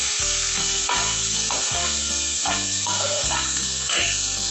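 Grated carrot sizzling in hot ghee as it is scraped off a plate into a metal pot, with the metal ladle clinking against the plate and pot several times; the sharpest clink comes about four seconds in.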